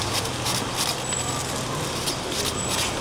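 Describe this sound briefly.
Busy street-market din.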